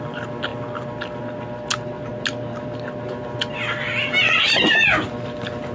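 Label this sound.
eating sounds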